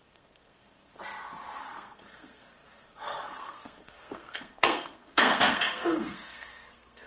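A lifter straining through a heavy barbell bench press: hard, heavy breaths and grunts that build up, the loudest a sharp exhale and a grunt falling in pitch about five and a half seconds in.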